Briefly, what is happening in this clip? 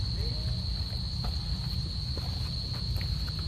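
A steady, high-pitched insect drone, one unbroken tone, over a low background rumble.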